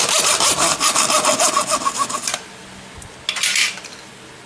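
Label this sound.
hand saw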